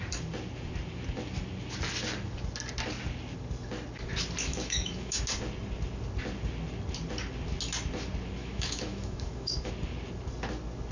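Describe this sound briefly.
Irregular metal clinks and clicks as windshield mounting clamps and their bolts are handled and fitted by hand onto a motorcycle's chrome fork tubes, with a few short scrapes. A steady low hum runs underneath.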